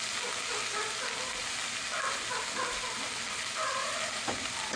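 Diced potatoes, carrots and onions sizzling in a stainless steel pot while a wooden spoon stirs them, with one sharp knock near the end.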